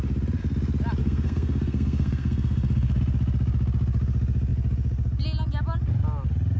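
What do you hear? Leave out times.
Motorcycle engine running steadily at low revs as the bike moves off and rides slowly along a road.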